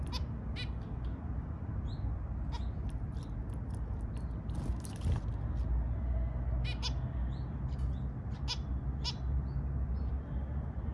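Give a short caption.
Caged zebra finches giving short calls many times at irregular intervals, over a low steady rumble.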